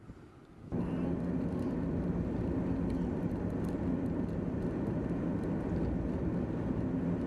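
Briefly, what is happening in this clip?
Steady rumble of a vehicle driving on a snowy highway, heard from inside.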